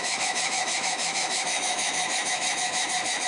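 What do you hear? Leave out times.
Horizontal band sawmill blade cutting through a giant sequoia log, a loud steady sawing with a regular pulsing.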